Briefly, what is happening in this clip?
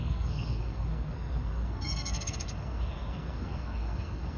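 Common tailorbird calling.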